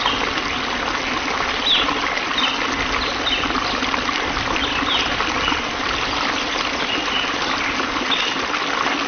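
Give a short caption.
Flowing river water trickling and running steadily.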